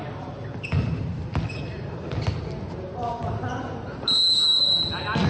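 A referee's whistle blows once, a single steady shrill note lasting under a second, about four seconds in. Before it come a couple of sharp thuds of a volleyball bounced on the court floor, with voices around.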